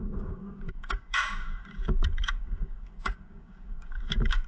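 Irregularly spaced sharp clicks and pops of airsoft guns firing, with a short hissing burst about a second in.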